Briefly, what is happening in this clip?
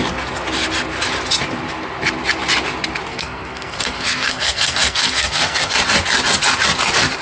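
A knife sawing back and forth through the stems and base of an artificial flower arrangement, in several runs of quick strokes with short pauses between.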